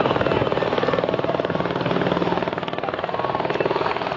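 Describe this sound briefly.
Helicopter running, its rotor giving a steady, rapid chop.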